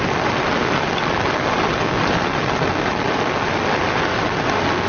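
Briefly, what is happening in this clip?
Steady rain falling on garden foliage, a dense even hiss without pause.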